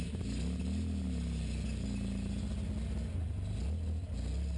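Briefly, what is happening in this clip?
Porsche 911's air-cooled 3.0-litre SC flat-six, breathing through SSI heat exchangers and a Dansk muffler, starting up suddenly and running loud.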